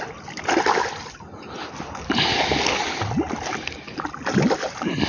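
Hooked silver trevally thrashing at the surface close to the bank, splashing in several bursts, the biggest starting about two seconds in.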